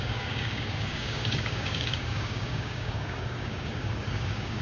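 Old Trix DCC model steam locomotives running on track, giving a steady hum of motor and wheels on the rails. They have no sound decoders, so this is plain mechanical running noise, with no chuffing or whistle effects.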